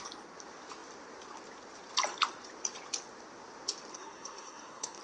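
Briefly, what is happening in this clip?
River water sloshing and splashing in irregular bursts as a person wades through it.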